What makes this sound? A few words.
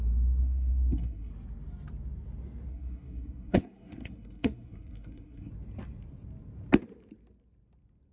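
hammer and wedge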